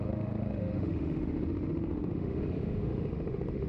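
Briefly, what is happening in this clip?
Several motorcycle engines idling together at a stop, among them a Yamaha WR250X supermoto and a KTM Super Duke alongside.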